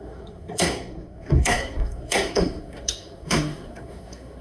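White rocker wall light switches being flipped: about six sharp clicks at irregular spacing, over a few seconds.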